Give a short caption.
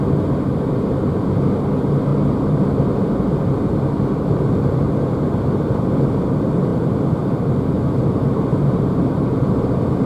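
Steady road and tyre noise with wind rush heard inside the cabin of a Renault Zoe electric car cruising at around 80 km/h.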